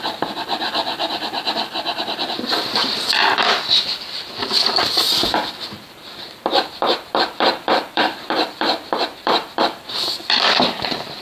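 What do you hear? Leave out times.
Coloured pencil shading on paper.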